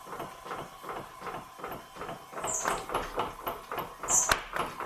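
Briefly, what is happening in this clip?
Beaudry Peerless mechanical power hammer running.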